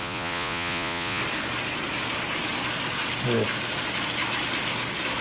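Pool water feature running: water spills steadily from a stone wall into the swimming pool, making an even rush of falling water.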